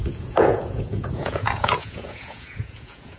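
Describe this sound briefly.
Tableware being handled while food is served: a few separate knocks and clinks of dishes and utensils.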